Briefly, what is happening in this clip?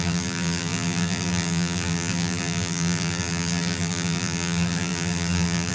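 Outrigger boat's engine running steadily under way, a loud constant drone over a steady hiss of water and wind.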